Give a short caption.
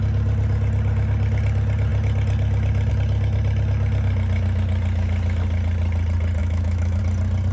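Old tractor engine idling steadily.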